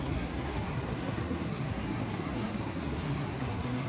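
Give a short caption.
Whitewater river rushing through rapids and over a low waterfall.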